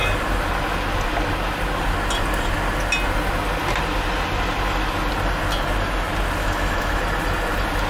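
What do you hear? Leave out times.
Hot oil sizzling steadily under fried butternut squash slices in a grill pan and pot. A few sharp clicks of the metal spatula against the pans.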